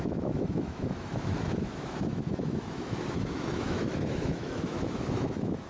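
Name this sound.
wind noise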